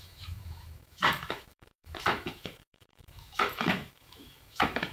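Tarot cards being handled and shuffled: four short, sharp bursts of card noise about a second apart.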